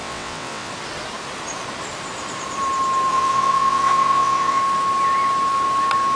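A steady, high, pure tone that gets much louder about two and a half seconds in, with faint bird chirps and a few sharp clicks around it.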